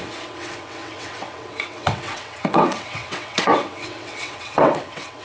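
Wooden rolling pin rolling dough flat on a floured wooden board: quiet rubbing broken by about four sharp wooden knocks.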